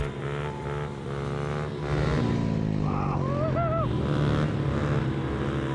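Honda CRF110 pit bike's small four-stroke single-cylinder engine revving up and down while riding on studded tyres over lake ice.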